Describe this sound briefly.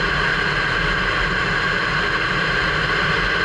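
Steady in-flight cockpit noise of an F-15 fighter jet: the constant drone of the jet engines and airflow.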